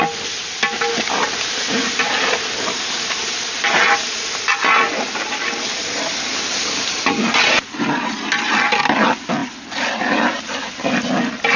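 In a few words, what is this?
frying food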